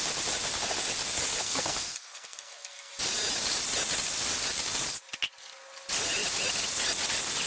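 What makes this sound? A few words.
angle grinder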